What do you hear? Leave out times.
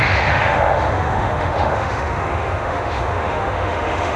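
Distant aircraft engine noise: a steady low rumble with a rushing noise on top that slowly swells and fades.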